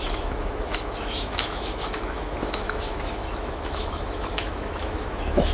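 Close-up chewing and mouth sounds of someone eating biryani: soft wet clicks and smacks every so often over a steady low hum. Near the end a short sound falls in pitch, the loudest moment.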